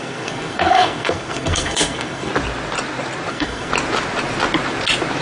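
Close-miked eating sounds: soft mouth noises and a few sharp clicks of chopsticks against the dishes as food is picked up from the tray.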